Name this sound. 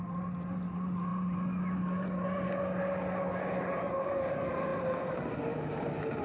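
hydroplane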